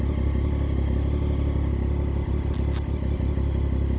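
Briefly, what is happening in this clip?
Motor vehicle engine running steadily.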